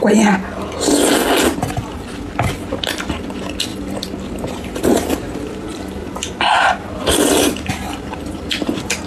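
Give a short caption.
Close-miked slurping and chewing of thick spicy noodles, in short wet bursts at uneven intervals with quieter chewing between.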